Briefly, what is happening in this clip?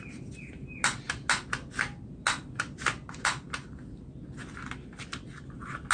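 Plastic toy revolver being clicked over and over, its trigger and hammer snapping.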